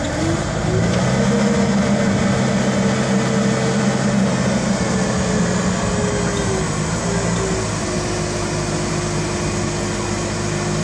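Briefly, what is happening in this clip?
Forklift engine running and revving up to drive the hydraulics of a rotating paper-roll clamp.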